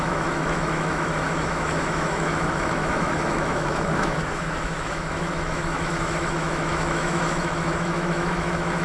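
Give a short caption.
Steady riding noise from a Lyric Cycles e-bike cruising on pavement: a constant low hum under an even rush of wind and tyre noise.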